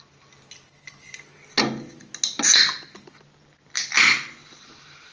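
Aluminium can of sparkling water being cracked open: sharp clicks of the tab, each followed by a short hiss of escaping carbonation. The loudest click and hiss come about three and a half seconds in.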